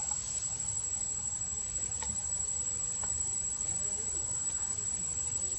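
A steady high-pitched insect drone, with a low rumble underneath and a few faint clicks.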